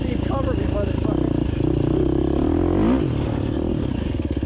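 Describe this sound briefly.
GasGas EC350F's 350 cc single-cylinder four-stroke engine running under load as the dirt bike is ridden, its pitch rising and falling with the throttle throughout.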